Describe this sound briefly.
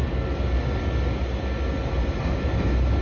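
Electric commuter train pulling slowly into the platform: a low rumble of wheels and running gear on the rails that grows gradually louder as it approaches.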